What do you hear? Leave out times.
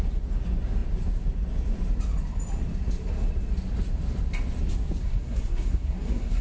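A CSX freight train of open-top coal hopper cars rolling steadily past at close range: a loud, continuous low rumble with wheel clatter over the rails.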